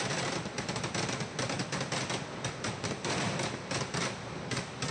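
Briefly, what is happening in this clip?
Kerala vedikkettu fireworks: a dense, unbroken barrage of firecracker bangs going off in rapid succession, loud throughout.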